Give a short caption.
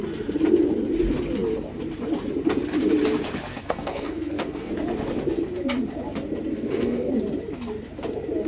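A group of domestic pigeons cooing together, a dense, unbroken chorus of overlapping low coos, with scattered light clicks.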